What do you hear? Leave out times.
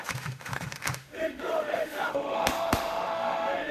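Crowd of Indonesian football supporters chanting "Indonesia" together.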